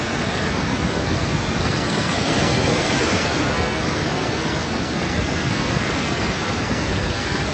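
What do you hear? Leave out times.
Small surf breaking and washing up onto a sandy beach.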